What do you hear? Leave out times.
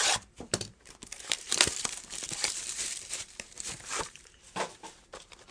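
A sealed Luminance football card hobby box being torn open and its foil card packs handled: an irregular run of tearing and crinkling rustles.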